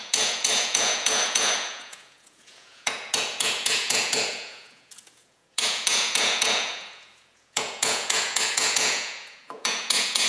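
Hand-hammer blows on steel, in five quick flurries of several strikes each with ringing after every flurry, knocking a rust-stuck inner bearing race (inner cup) loose from a front wheel hub.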